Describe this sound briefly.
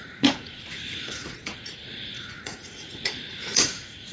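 A few sharp light taps and clicks of craft materials being handled on a table, paper and a plastic ruler among them.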